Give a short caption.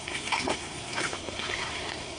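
Hands groping and sloshing through shallow muddy water while feeling in the mud for fish: irregular squelches and splashes.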